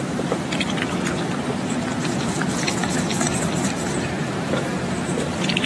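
Runner duck making faint, soft clicks and short peeps close to the microphone, with a quick cluster of peeps near the end.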